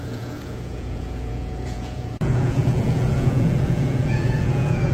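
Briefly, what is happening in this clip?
A steady low machine hum.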